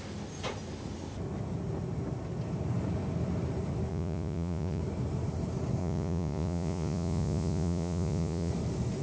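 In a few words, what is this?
diesel locomotive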